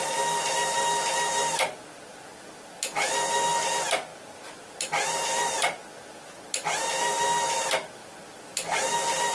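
DC motor and repaired worm-screw drive of an extruder ram running in five short spurts with a steady whine, stopping and starting as it tracks a position slider. Its pitch bends briefly as each run starts and stops.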